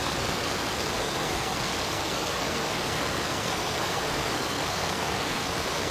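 A double-layered waterfall roaring steadily, an even rush of falling water.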